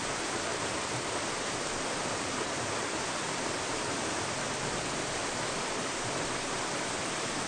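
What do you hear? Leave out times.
Small waterfall pouring over a rock ledge into a pool: a steady, even rush of falling water.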